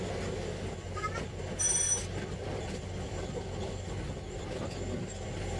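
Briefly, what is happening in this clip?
KTR700 diesel railcar running along the line, heard from the cab: a steady low engine drone with wheel and rail rumble.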